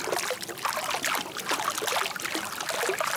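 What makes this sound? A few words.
water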